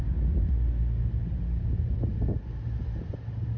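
East Midlands Railway Class 170 Turbostar diesel multiple unit pulling away under power, its underfloor diesel engines running with a deep steady drone and sending up exhaust smoke. Wind buffets the microphone.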